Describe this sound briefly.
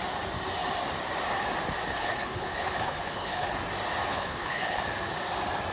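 Container freight train's flat wagons rolling past, a steady loud clatter of wheels on the track.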